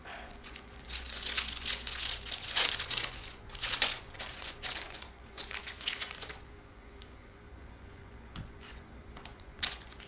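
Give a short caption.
Trading-card box and its packaging being handled on a desk.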